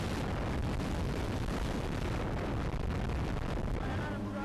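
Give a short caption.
Jet ski engines running at speed, with heavy wind rush on the microphone.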